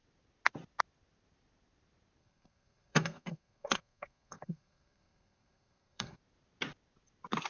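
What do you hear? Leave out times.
Sparse computer keyboard and mouse clicks picked up through a video-call participant's microphone, in small irregular groups.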